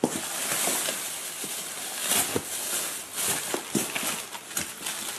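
Plastic packaging bags and cardboard rustling and crinkling as hands dig through a shipping box, with scattered small clicks and taps.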